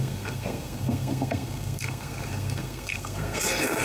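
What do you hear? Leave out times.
A person eating spicy hot pot with glass noodles, heard close: soft chewing and small mouth and chopstick clicks, with three louder slurps spread through. A low steady hum runs underneath.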